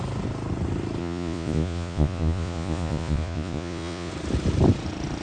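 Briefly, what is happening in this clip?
Kubota combine harvester's engine running steadily under way, with mechanical clatter and a few sharp knocks.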